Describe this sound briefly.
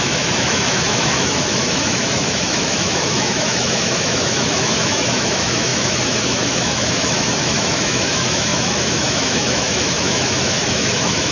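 Steady rushing of a shallow, fast-flowing river running over riffles.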